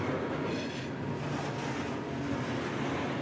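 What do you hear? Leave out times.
Norfolk Southern coal hopper cars rolling past close by: a steady rumble and clatter of steel wheels on the rails.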